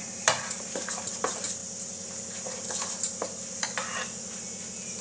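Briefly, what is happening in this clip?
Thick wheat-flour and jaggery batter being stirred by hand in a steel bowl: soft, irregular squelches and clicks against the bowl. A steady low hum and hiss runs underneath.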